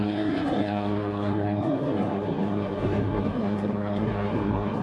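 Radio-controlled model airplane's motor and propeller running at full power with a steady, high buzzing pitch as the plane takes off and climbs.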